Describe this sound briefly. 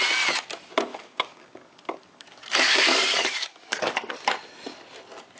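Cordless drill backing wood screws out of a table's corner block in two short runs.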